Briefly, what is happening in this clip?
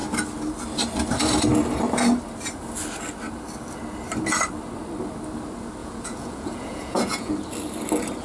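Rusty antique hand tools, among them a geared hand drill, being handled and set down on a wooden bench.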